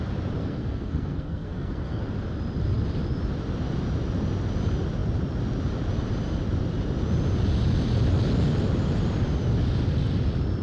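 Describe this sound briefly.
Opterra electric model flying wing in flight, heard from on board.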